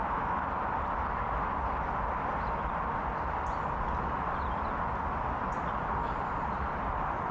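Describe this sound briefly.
Steady outdoor background rush at a constant level, with brief bird chirps and short trills scattered through it.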